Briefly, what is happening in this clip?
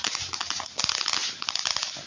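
Ground fountain firework spraying sparks: a steady hiss packed with rapid crackles.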